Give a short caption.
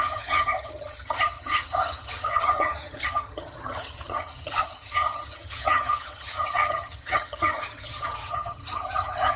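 Minced chicken breast sizzling in a nonstick wok while a wooden spatula stirs and scrapes it around the pan, the meat being fried dry for a noodle topping.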